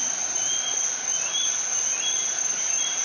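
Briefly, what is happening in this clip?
Insect chorus.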